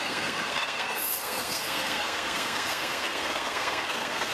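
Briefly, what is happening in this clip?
Intermodal freight cars passing at speed, steel wheels running on the rails with a high, wavering wheel squeal coming and going.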